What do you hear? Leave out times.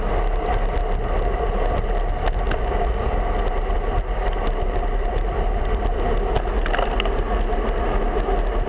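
Wind and road noise from a road bike rolling along asphalt, picked up by a handlebar-mounted camera. Wind buffets the microphone with a steady low rumble, over tyre hum and many small ticks and rattles from the rough road surface.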